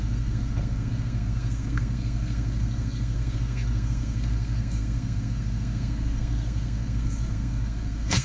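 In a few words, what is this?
air rifle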